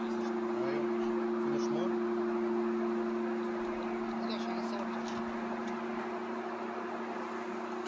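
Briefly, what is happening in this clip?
A faint, steady two-note hum.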